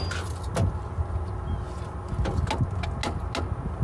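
Steady low hum of the running rooftop dehumidifier unit, with about half a dozen sharp clicks and taps of handling at the electrical panel spread through it.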